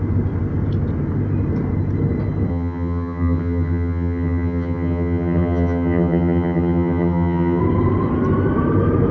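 2009 Stock Victoria line train pulling away from a platform: the traction motors' whine rises steadily in pitch as it accelerates. Two climbing tones come in about two and a half and four and a half seconds in, over a steady rumble and a steady high hum.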